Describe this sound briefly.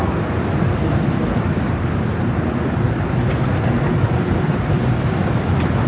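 Automatic car wash heard from inside the car: a steady rush of water spray and brushes working over the windows and body.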